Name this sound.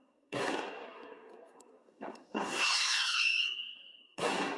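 firework rocket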